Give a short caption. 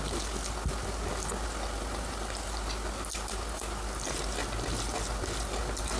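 A person eating a curry-and-rice meal close to the microphone: soft chewing and small wet mouth clicks, with a few louder bursts of eating noise.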